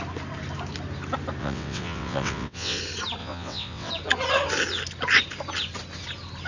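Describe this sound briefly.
Chickens clucking, mixed with close-up crunching and chewing of crisp fried water-snake skin in quick, irregular clicks.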